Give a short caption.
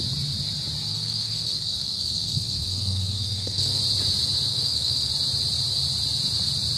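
A chorus of insects in the trees buzzing steadily at a high pitch.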